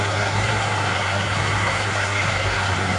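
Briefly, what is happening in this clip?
Competition 4WD truck's engine running steadily at idle, a constant low hum.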